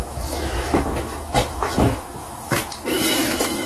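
Light knocks and clicks of things being handled, about five in the first three seconds, over a faint low hum that fades out about two seconds in.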